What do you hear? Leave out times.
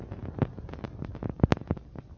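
Handling noise from a handheld camera or phone being moved: a low rumble under many irregular sharp clicks and knocks.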